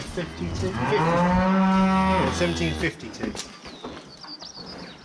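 Beef cattle mooing: one long, loud moo lasting about two seconds, starting about half a second in. The pitch rises slightly and then falls.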